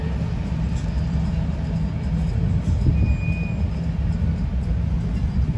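Freight train rolling past as a steady low rumble, with a brief high-pitched squeal about three seconds in.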